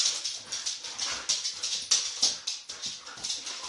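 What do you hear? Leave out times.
Three dogs playing rough on a wooden floor: a rapid, irregular clatter of claws scrabbling on the boards, mixed with small whimpering play noises, with two short lulls.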